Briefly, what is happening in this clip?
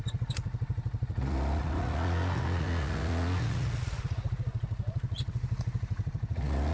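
ATV engine idling with an even pulsing beat.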